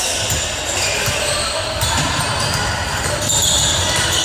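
A basketball bouncing on a hard court floor during play, with a few sharp knocks over a steady background of game noise.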